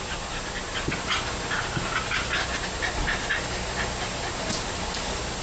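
A Shetland sheepdog panting in short, uneven breaths during rough play.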